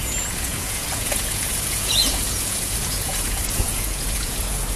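A steady, even hiss, with a few short high bird chirps over it.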